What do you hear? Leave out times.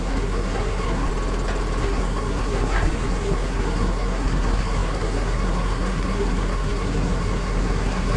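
Tractor diesel engine running steadily at low speed while it pushes a combine header trailer, with a few sharp metallic clanks from the trailer and ramps.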